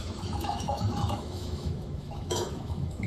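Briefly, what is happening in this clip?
Red wine being poured from a bottle into a stemmed wine glass.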